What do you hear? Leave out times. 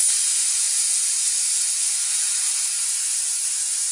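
Eastwood Versa Cut 60 plasma cutter hissing steadily as its arc cuts through 3/4-inch steel.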